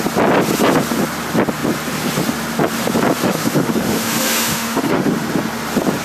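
Small motor launch under way: a steady low engine hum under heavy wind buffeting on the microphone and water rushing and splashing along the hull in choppy sea.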